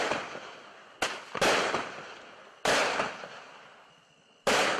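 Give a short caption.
200-gram consumer firework cake (Magnus Fireworks TMI) firing shot after shot.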